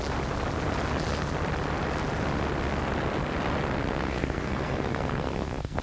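Flying drone heard from its own onboard microphone: loud wind rushing over the mic with a steady low drone of the motors and propellers under it. The rushing eases off about five and a half seconds in.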